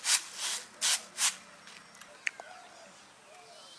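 Broken rice being winnowed on a flat bamboo winnowing tray: the grains swish across the woven surface in rhythmic strokes, about three a second, which stop about one and a half seconds in.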